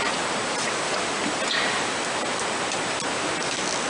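A few faint, light clicks of small glass nail polish bottles being handled and set among others on a shelf, spaced irregularly over a quiet room hiss.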